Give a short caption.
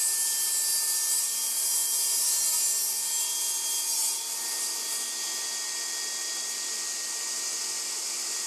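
HiKOKI C3610DRJ cordless table saw running on its battery.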